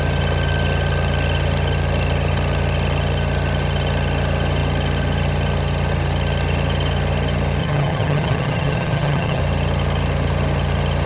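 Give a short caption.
Old Vermeer stump grinder's engine running at a steady, unchanging speed.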